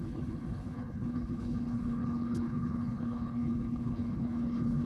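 Cabin noise of a Boeing 737-800 rolling along the runway after landing: a steady engine and airframe rumble with a low hum over it, growing a little louder about two seconds in.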